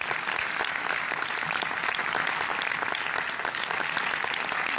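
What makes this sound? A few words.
applause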